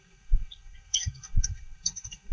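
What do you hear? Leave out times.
Typing on a computer keyboard.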